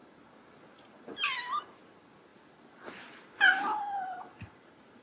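Young kitten meowing twice: a short meow, then a longer one that falls slightly in pitch.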